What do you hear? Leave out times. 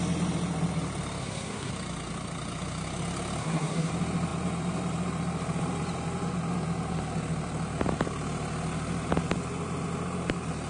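Deutz-Fahr 70 hp tractor's diesel engine running steadily under load as it pulls a heavy rotavator through mud.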